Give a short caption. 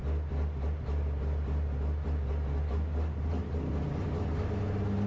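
Turbocharged diesel engine of a 4.1 Limited Pro Stock pulling tractor, heard from the seat: idling with a pulsing beat.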